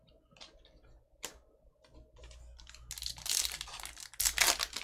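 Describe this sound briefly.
Trading-card box and its foil pack wrappers being handled and torn open by hand.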